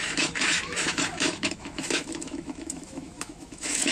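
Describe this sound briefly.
Raw cacao beans rattling and clicking in a pan as they are stirred while dry-roasting.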